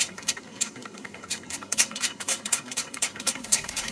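Myford ML7 lathe running with its chuck spinning, not yet cutting: a steady hum with a light regular ticking about four times a second. A low rumble joins in near the end.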